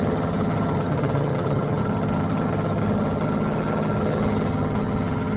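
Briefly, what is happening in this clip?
Pettibone mobile truck crane's diesel engine running at a steady idle.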